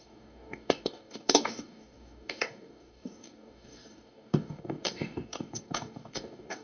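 Blue slime being kneaded by hand with baby lotion, giving a quick run of wet clicks and pops from about halfway in. Before that come a few separate clicks as the lotion bottle is squeezed.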